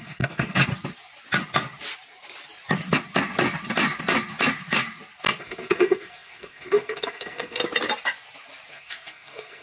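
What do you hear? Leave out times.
Hand tools clinking and knocking against metal compressor parts in irregular clusters of sharp taps, broken up by several short dead-silent gaps.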